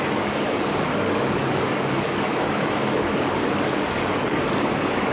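Steady, even background hiss with no rhythm, and a couple of faint ticks near the middle.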